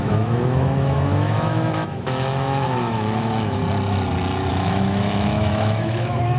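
Several six-cylinder demolition derby car engines revving hard and unevenly at the same time as the cars push against each other, their pitches rising and falling, with a brief let-up about two seconds in.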